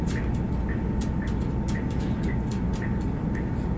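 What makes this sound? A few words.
dough rolling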